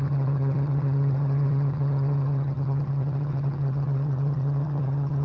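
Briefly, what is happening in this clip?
Robinson R44 helicopter's piston engine and rotor system running on the ground, heard from inside the cabin: a loud, even drone with a strong low hum that holds steady throughout.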